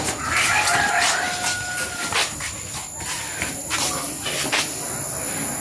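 A rooster crowing once, one long call that ends about one and a half seconds in, followed by two sharp knocks.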